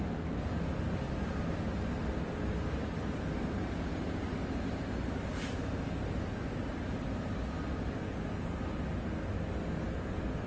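Steady low rumble of a heavy diesel concrete mixer truck idling at the curb, over continuous city street traffic noise. A short hiss cuts in about five and a half seconds in.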